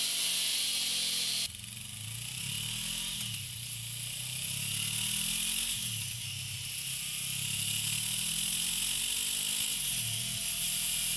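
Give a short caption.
2016 Honda CB500F's parallel-twin engine revving on a dyno with its rear wheel driving the roller, over a strong high hiss. Through the stock exhaust it revs up and down.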